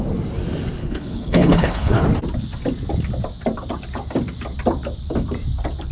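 Wind rumble on the microphone, a single loud thump about one and a half seconds in, then irregular small clicks and ticks of hands handling a hook and a small bream bait in an aluminum jon boat.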